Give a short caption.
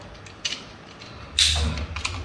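Small clicks and scrapes of a screwdriver working a terminal screw on a plastic wall switch while red wires are handled.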